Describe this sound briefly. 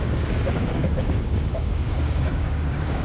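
Wind buffeting the microphone on a moving boat at sea, over a steady low rumble and water rushing past the hull.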